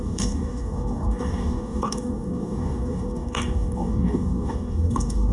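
Sharp, crisp clicks of raw cornstarch being eaten and scooped with a plastic spoon: three loud clicks about a second and a half apart, then a few fainter ones near the end.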